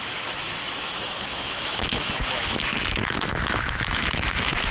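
Man-made waterfall pouring and splashing, with water crashing directly onto the microphone; the rush grows louder about two seconds in as the stream comes down over it.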